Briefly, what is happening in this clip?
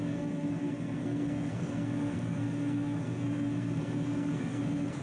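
JNR-era express-type electric train carriage giving off a steady hum with several held tones and a few faint clicks; the pitch does not rise or fall.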